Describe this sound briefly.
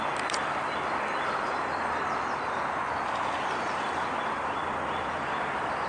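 Steady outdoor background noise.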